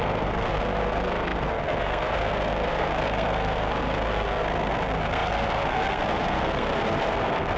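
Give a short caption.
Go-kart running at speed around a tight track. The motor noise is loud and close, with a pitch that rises and falls a little through the corners.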